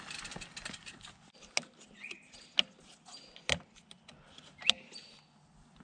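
Canyon Torque mountain bike being lifted onto a hitch-mounted car bike rack and strapped down: a series of sharp clicks and knocks of metal and plastic as the frame settles and the rack's arms and straps are fastened, with short high squeaks in between. At first there is a soft rolling noise of the bike coasting to a stop.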